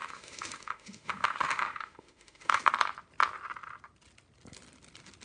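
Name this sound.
plastic bag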